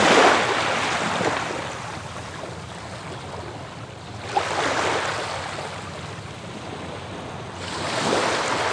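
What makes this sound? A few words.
ocean waves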